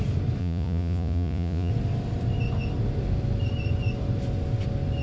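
Interior running noise of a Kawasaki Heavy Industries C151 metro train car: a steady low rumble with a faint steady whine. A few short high beeps come in the second half.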